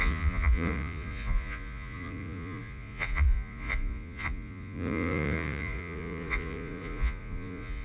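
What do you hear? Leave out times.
Kawasaki KFX ATV engine revving up and down again and again as the quad is ridden over lake ice and through dry reeds, with frequent sharp knocks and rattles from the bumps.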